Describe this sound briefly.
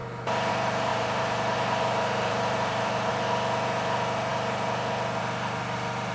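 Engine-driven generator running steadily with a constant hum.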